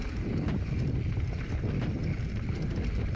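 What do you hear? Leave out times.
Mountain bike rolling fast along a dirt singletrack: tyre noise on the dirt and wind on the microphone, with scattered clicks and rattles from the bike over bumps.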